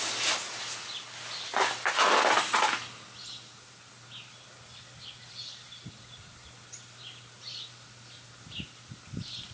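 Wind buffeting the microphone in two gusts, the louder one from about one and a half to two and a half seconds in, then dropping away. Faint short bird chirps come through the rest, over a low steady hum.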